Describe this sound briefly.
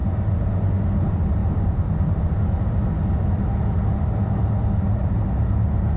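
2010 Kinki Sharyo light rail car running along the track, heard from on board: a steady low rumble of wheels and running gear.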